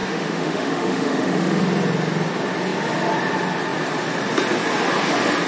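Steady rushing hiss of a hot air rework station's blower, with a single sharp click a little before four and a half seconds in.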